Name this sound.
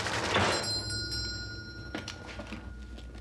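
bell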